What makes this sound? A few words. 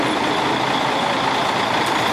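vehicle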